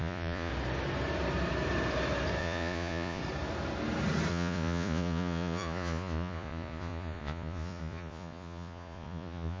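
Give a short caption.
Road traffic with semi-trucks driving past: steady engine and tyre noise.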